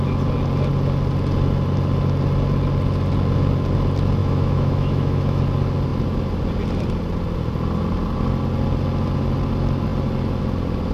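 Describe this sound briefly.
Light aircraft's engine and propeller running steadily on the landing approach.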